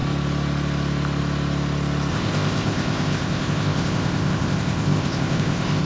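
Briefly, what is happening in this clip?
An engine running steadily, a low, even hum that does not change in pitch.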